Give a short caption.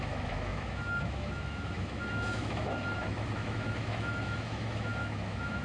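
Heavy diesel engine of a SHANTUI crawler bulldozer running steadily while working rock fill.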